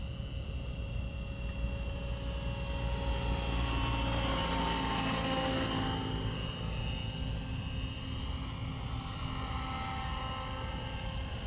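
Align T-Rex 700 RC helicopter's rotor and drive running in flight. It grows louder to a peak about four seconds in, its pitch falling as it passes, then keeps running at a steady level as it comes in to land.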